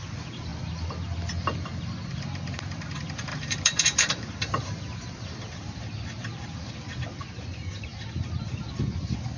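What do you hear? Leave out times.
Light metal clicks and taps as a steel brake caliper bracket is handled and fitted against a new brake disc.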